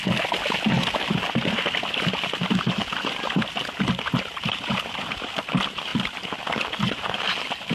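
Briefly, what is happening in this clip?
Several Siberian huskies eating from one shared bowl: irregular chewing, slurping and bowl clatter mixed with paws scuffing on packed snow as they circle.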